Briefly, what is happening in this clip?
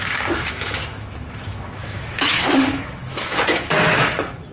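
A handful of short scrapes and clunks of a lock being worked open by hand, the keys having been lost.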